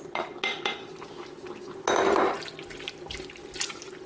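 Wooden spoon knocking and scraping chicken meat off the rim of a glass bowl into a stainless steel stockpot of soup, three sharp knocks with a short ring in the first second. About two seconds in comes a brief wet slosh as the meat is stirred into the broth, then a few light clicks of the spoon against the pot.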